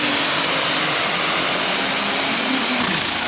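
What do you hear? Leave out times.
Turbocharged pulling-tractor engine at full throttle hauling the sled.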